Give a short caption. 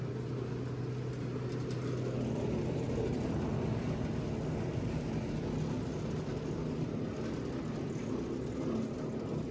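Electric pepper-threshing machine running steadily as fresh black-pepper branches are fed through it: a constant motor hum under the busy noise of the drum stripping the green berries from their stalks.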